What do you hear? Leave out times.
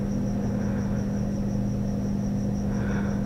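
Steady low electrical hum with a faint high-pitched whine: quiet room tone.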